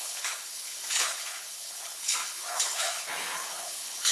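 A metal spoon stirring and scraping a sautéing masala of green peas and soya chunks in a pressure cooker, knocking against the pot about five times over a steady sizzle.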